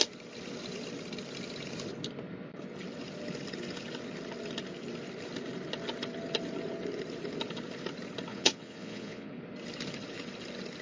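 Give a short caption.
Wire balloon whisk beating a syrupy coffee, sugar and hot-water mixture in a ceramic bowl: a steady wet clatter of the wires against the bowl, whipping it toward dalgona foam, with a few sharper clicks.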